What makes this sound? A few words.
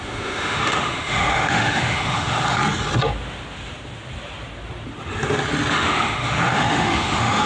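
comb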